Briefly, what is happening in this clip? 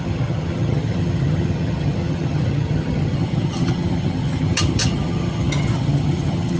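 Hot teppanyaki griddle sizzling steadily over a low hum, with steel spatulas clicking and scraping on the steel plate as coarse salt is cleared off a kelp bed.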